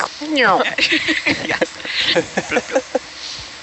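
Several people laughing in short bursts, some high and squealing with pitch sliding down, dying away about three seconds in. A faint steady background hiss remains.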